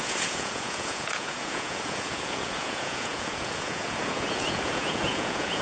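Steady rushing noise of wind on the microphone mixed with brushing through wet spruce branches and grass while moving fast on foot, with one sharp knock about a second in. A few faint, short high chirps come near the end.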